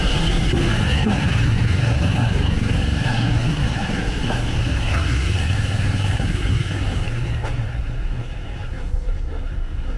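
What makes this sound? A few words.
vehicle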